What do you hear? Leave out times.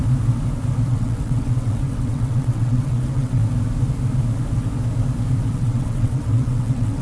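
A steady low machine hum that keeps an even level throughout, with no sudden events.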